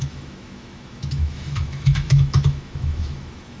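Keys tapped on a computer keyboard: an irregular run of clicks with dull low thuds, starting about a second in and stopping shortly before the end.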